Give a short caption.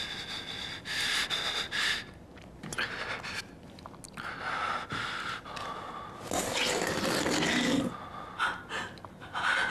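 Heavy, ragged breathing and gasps.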